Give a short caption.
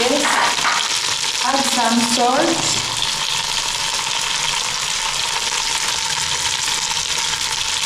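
Onions, green pepper and freshly added chopped tomatoes frying in oil in a pot, sizzling steadily.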